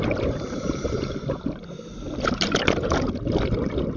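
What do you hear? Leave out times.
Scuba diver breathing through a regulator underwater, heard through a waterproof camera housing on the diver's mask strap.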